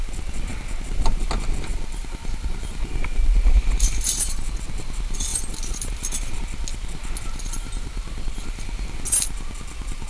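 Small metal spanners and bolts clinking and jangling as they are picked up and sorted by hand, in several brief jingles a second or more apart.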